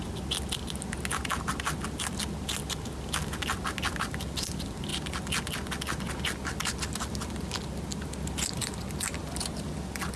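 A Richardson's ground squirrel biting and crunching a raw cucumber slice: faint, crisp little crunches in quick irregular runs.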